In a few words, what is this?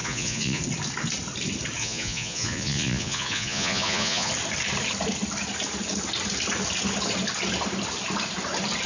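rain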